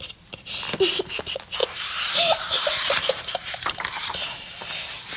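A picture-book page being turned by hand: paper rustling and sliding, loudest about two to three seconds in, with a few soft clicks of paper and fingers. A faint breathy sound is mixed in.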